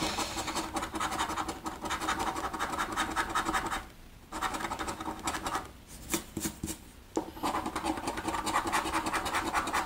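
A coin scratching the coating off a paper scratch-off lottery ticket in fast, continuous strokes, with a short pause about four seconds in and two briefer ones later.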